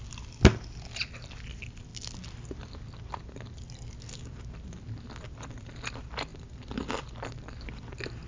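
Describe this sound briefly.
Close-miked chewing and biting of Chick-fil-A food, with crunches and wet mouth clicks.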